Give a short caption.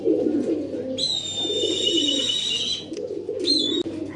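Domestic pigeons cooing continuously.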